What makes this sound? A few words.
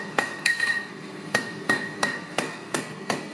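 hammer on anvil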